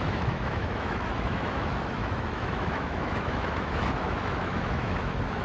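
Steady, loud rushing noise with a low rumble and no distinct events.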